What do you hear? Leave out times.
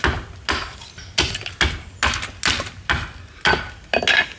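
Hatchet chopping a green tan oak handle blank on a wooden chopping block.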